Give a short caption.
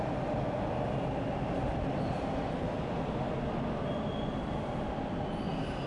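Toronto subway T1 train pulling into an underground station.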